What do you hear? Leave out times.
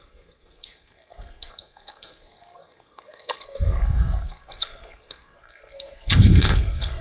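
Light plastic clicks as an Acer Aspire 5750's keyboard ribbon cable is worked into its connector.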